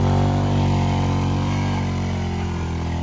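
A motorcycle engine running steadily, its note easing slightly down and fading gradually.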